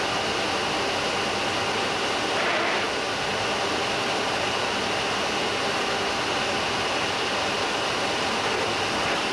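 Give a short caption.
Loud, steady cabin noise inside a running Isuzu bus.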